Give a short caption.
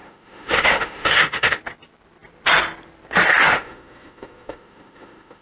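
A few short scraping and rustling handling noises.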